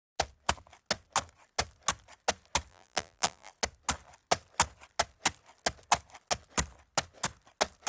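Horse hooves clip-clopping at a walk on a hard surface, a steady run of sharp knocks about three a second that stops abruptly.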